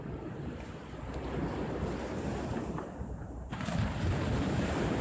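Small sea waves breaking and washing up a sandy beach, with a louder wave breaking about three and a half seconds in.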